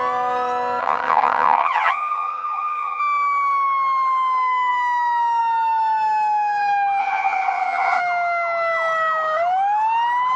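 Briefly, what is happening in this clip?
Fire truck sirens wailing with several sirens overlapping.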